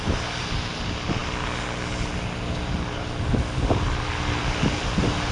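Wind buffeting the microphone in gusts, with a steady low engine drone underneath, most noticeable in the second half.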